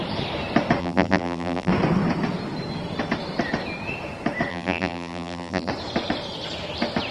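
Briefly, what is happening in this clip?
Toy model train running on its track, its wheels clicking irregularly over the rail joints.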